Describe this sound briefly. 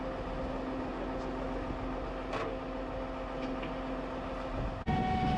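Self-propelled crop sprayer running, its engine and drive giving a steady hum with several high, steady whining tones.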